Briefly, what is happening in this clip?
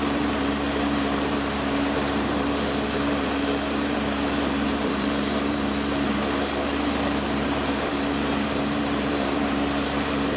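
AgustaWestland A109 twin-turbine helicopter running on the ground with its rotors turning, a loud, steady turbine and rotor drone that holds an even pitch throughout.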